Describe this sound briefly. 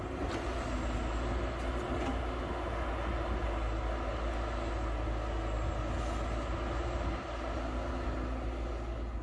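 Heavy diesel excavator engine running steadily under working load, its pitch shifting now and then, with a few sharp clanks.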